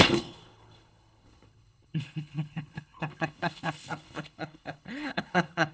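A single loud thump just after the start. Then, from about two seconds in, a man laughs in a long run of quick, rhythmic 'ha' bursts, about three or four a second.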